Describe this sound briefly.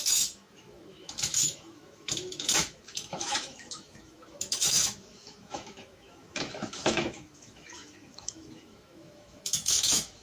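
Metal cutlery clinking and rattling as it is handled, in irregular bursts of sharp clinks.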